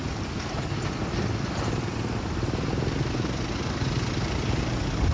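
Alsthom diesel-electric locomotive running as it approaches on the track, a low steady rumble that swells briefly near the end.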